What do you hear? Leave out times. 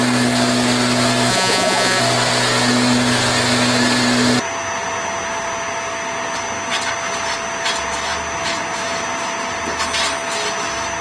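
Vacuum cleaner running steadily, drawing air through an MDF vacuum clamp.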